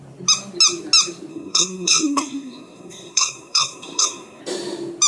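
Squeaker in a plush hot dog toy squeaking as a small dog chews it: about a dozen short, high squeaks in quick runs, each dipping slightly in pitch, with short pauses between the runs.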